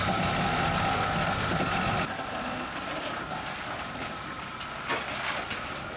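A 4WD ute engine running at low revs as it crawls over rock. About one and a half seconds in it gives way to a quieter, hissy stretch with one sharp knock about four and a half seconds in, and the engine sound returns at the very end.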